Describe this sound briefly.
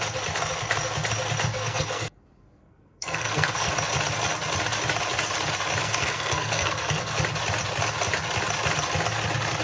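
Battery toy dinosaur slide's small electric motor and gearbox running hard, with the plastic stair-step conveyor clattering as it lifts the figures, overdriven at 10 to 15 volts.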